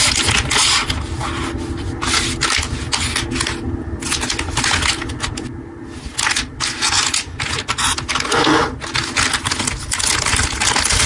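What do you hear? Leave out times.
Plastic parts bags crinkling and rustling in irregular bursts as small robot parts are unpacked and handled.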